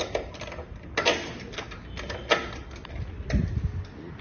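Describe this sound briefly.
A painted metal door's sliding tower bolt being worked and the door opened: a string of sharp metallic clicks and knocks.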